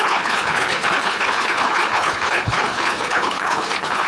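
Congregation applauding: a dense, steady patter of many hands clapping. A few soft low thuds come about halfway through.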